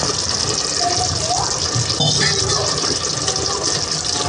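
Soya chunk curry gravy sizzling in a pot on the stove just after water has been added, a steady high hiss, with one sharp knock about two seconds in.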